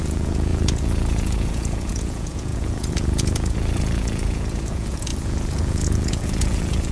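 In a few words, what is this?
cat purr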